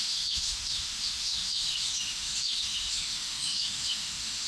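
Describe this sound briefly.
Small birds chirping, a dense chorus of many short high calls overlapping.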